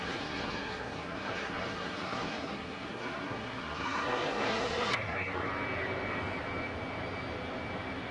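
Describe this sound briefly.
Jet airliner engines running at high power: a steady roar with an engine whine that glides slowly down in pitch.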